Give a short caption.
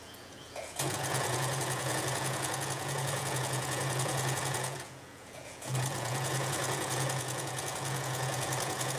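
Electric domestic sewing machine stitching cotton fabric.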